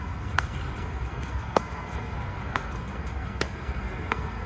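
Pickleball rally: sharp pops of paddles striking a plastic pickleball, six in all, about one a second, over a steady low rumble.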